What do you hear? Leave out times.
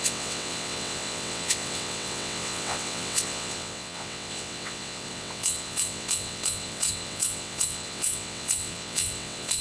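Hammer driving a metal tent peg into the ground: a few single strikes.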